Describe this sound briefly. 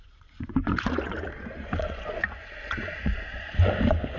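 Swimming-pool water splashing and sloshing around a GoPro camera as it is dipped in and out of the water, with a deep rumble and knocks from the water moving against the housing.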